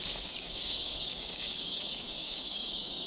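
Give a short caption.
Steady high-pitched insect chorus.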